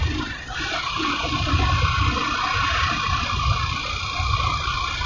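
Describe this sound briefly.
Road and traffic noise heard from a vehicle moving along a city street, with an uneven low rumble of wind on the microphone.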